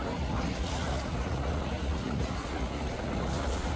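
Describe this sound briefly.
Motorboat running fast past the jetty.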